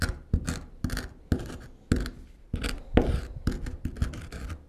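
Mastic gum (damla sakızı) being crushed to a fine powder: a rapid, uneven series of sharp knocks and scrapes, about three or four a second.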